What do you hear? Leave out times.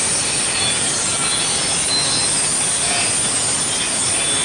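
Angle grinder with a small cut-off wheel cutting through the steel wall of an old propane tank. It runs at a steady, very loud level with a high-pitched grinding.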